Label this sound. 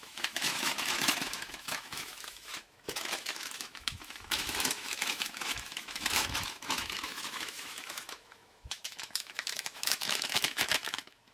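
packaging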